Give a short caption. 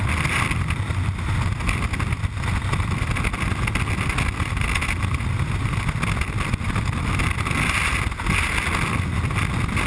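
Freefall wind rushing over a helmet-mounted camera's microphone: a loud, steady rumble and hiss.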